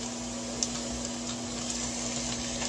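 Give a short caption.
Pork tocino slices frying in oil in a non-stick pan: a steady sizzle, with scattered clicks and scrapes of metal tongs against the pan as the cooked pieces are lifted out. A low steady hum runs underneath.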